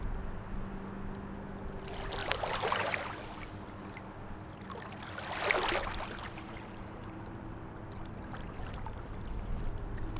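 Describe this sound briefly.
Small lake waves lapping and gurgling over shoreline rocks in shallow water.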